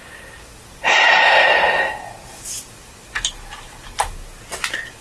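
A woman's long, breathy sigh about a second in, fading away over about a second, followed by a few faint short clicks.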